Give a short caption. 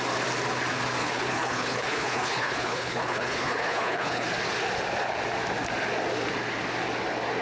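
Aircraft engine running loudly and steadily.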